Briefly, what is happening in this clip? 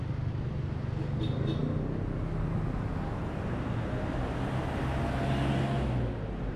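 Street traffic.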